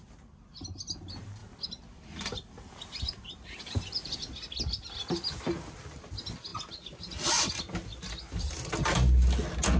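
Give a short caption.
Small birds chirping faintly, broken later by a few loud knocks and low rumbling bumps.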